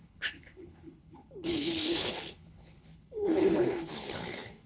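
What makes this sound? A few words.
baby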